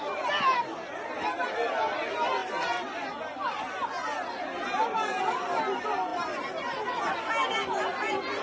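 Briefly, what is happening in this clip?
Crowd chatter: many voices talking over one another at once.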